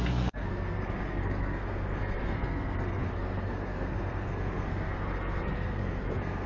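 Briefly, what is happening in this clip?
Steady engine and road drone heard inside a large vehicle's cab while driving.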